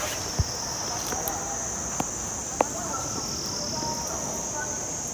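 Outdoor insect chorus: a steady, high-pitched drone of singing insects, with a few faint taps.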